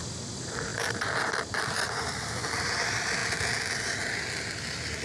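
Sharp scissors cutting through a sheet of plastic reflective window film: a few short snips around a second in, then a long steady rasp as the blades slide through the film.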